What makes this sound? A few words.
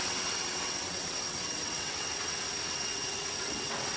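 RC helicopter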